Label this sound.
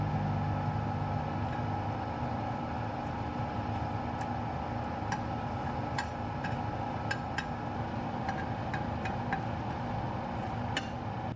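frying egg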